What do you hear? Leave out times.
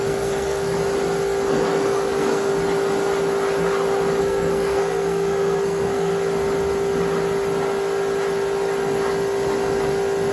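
Pressure washer running steadily, a constant hum under the hiss of its water jet as it rinses foam off a motorcycle.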